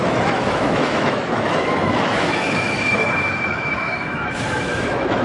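Expedition Everest roller coaster train running on its steel track: a steady rumble of wheels and rushing air, with a thin high wheel squeal starting about halfway through and lasting about two seconds.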